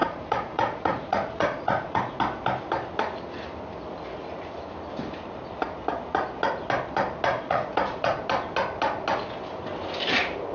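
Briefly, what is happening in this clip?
Round-headed mallet striking a tungsten carbide chisel into limestone, carving the stone.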